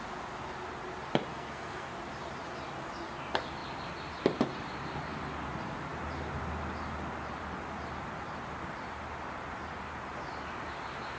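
Four sharp little clicks, the last two a quick pair about halfway through, over a steady background hiss and low hum.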